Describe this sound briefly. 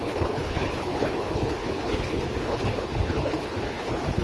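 Small waves washing onto a sandy beach in a steady rush, over a low uneven rumble.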